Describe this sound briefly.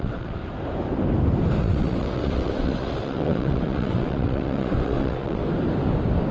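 Rough surf breaking and washing over a rock ledge, a steady rush of churning white water, with wind buffeting the microphone.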